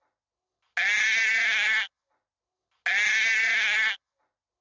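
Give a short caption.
Sheep bleating.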